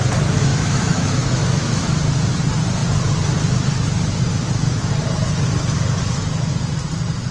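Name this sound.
vehicle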